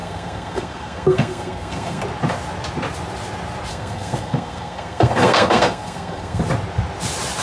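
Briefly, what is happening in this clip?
Kitchen handling sounds: scattered clicks and knocks of containers and utensils being picked up and set down on the counter.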